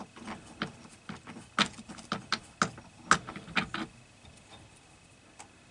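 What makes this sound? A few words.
handling noise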